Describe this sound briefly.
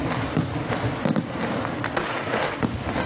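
Aerial fireworks shells bursting overhead during a display.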